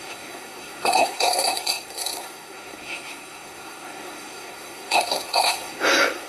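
Light clinks and taps from painting tools: a paintbrush knocked against a hard container, in two quick clusters about four seconds apart, then a short soft swish.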